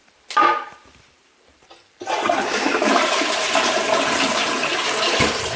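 A short sharp sound about half a second in, then a toilet flushing: water rushing into the bowl starts suddenly about two seconds in and keeps going, deepening near the end.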